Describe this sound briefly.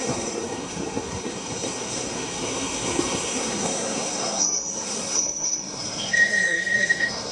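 SEPTA Silverliner IV electric multiple-unit commuter train pulling into the platform, its wheels rumbling on the rails.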